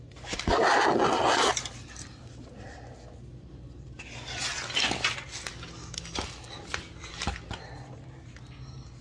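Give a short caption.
Handling noise.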